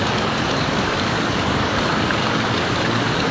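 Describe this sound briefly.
Heavy rain falling steadily, an even, unbroken wash of sound.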